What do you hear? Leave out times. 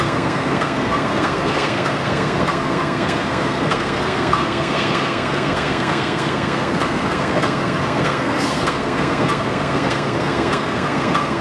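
GE U18C diesel-electric locomotive CC 201 83 05 at idle: its eight-cylinder GE 7FDL diesel engine running at a steady, even idle with a constant hum and no change in speed.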